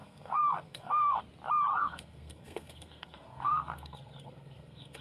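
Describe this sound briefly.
A caged dove calling: a fast rattling trill.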